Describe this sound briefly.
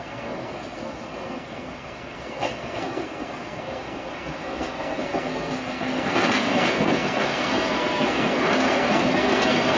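NSB BM 69 electric multiple unit approaching and passing close by.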